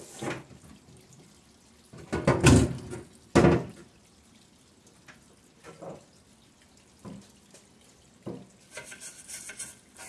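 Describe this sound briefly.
Hand scrubbing and rubbing on a greasy engine part to clean off old, hardened black oil. It comes in spells, with a few sharp knocks.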